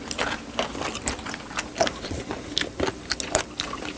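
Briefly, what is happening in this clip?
Several people chewing raw seafood, with faint, irregular crunches and wet clicks of the mouth.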